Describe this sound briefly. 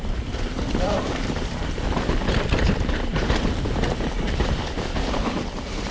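Wind noise on the microphone and mountain bike tyres rolling over leaf-covered, muddy dirt trail while riding downhill, a steady rushing noise.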